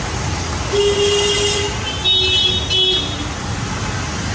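A vehicle horn honks over the steady low hum of street traffic: one long honk a little under a second in, then two short honks about a second later.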